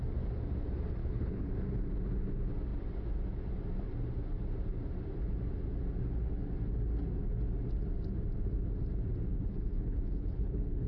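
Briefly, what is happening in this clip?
Car engine and road noise heard from inside the cabin as the car accelerates away from a toll gate onto an expressway.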